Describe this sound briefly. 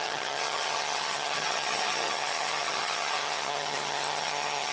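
Pressure washer running steadily: a constant motor hum under the hiss of the water jet as the lance rinses foam off car bodywork.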